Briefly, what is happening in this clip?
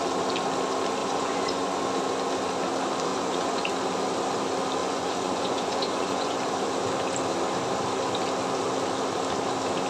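Hot oil bubbling and sizzling steadily around cubes of potato-and-flour dough deep-frying in a pan. A low steady hum runs underneath.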